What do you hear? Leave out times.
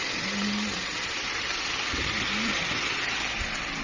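Chicken livers and onions sizzling in a pot over a gas flame: a steady, even hiss.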